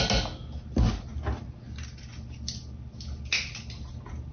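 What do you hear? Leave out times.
Metal measuring spoons clinking and tapping against a stainless steel mixing bowl and ingredient tins while dry leavening is spooned in: irregular light clicks and scrapes.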